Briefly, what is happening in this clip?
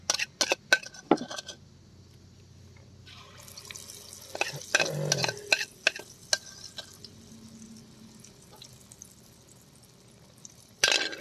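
Metal utensils clinking and tapping against an aluminium frying pan in a quick run of sharp clicks.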